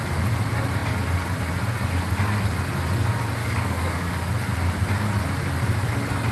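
A steady low rumble with an even hiss over it, unchanging throughout.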